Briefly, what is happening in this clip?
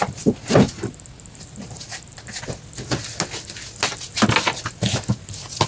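Items being handled and set down on a desk.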